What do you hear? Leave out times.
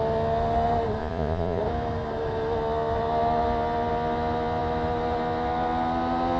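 MV Agusta Brutale 800RR's three-cylinder engine heard onboard while riding, with no wind noise. It runs at a steady low note.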